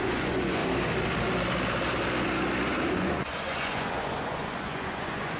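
Vehicle engine idling close by over road traffic noise. The sound changes suddenly and drops a little about three seconds in, then carries on.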